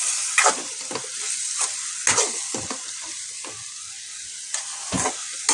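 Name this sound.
frying pan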